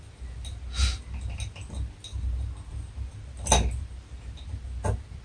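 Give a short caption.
Small bolts and alloy chassis parts of an RC crawler being fitted by hand: a few faint clicks and taps.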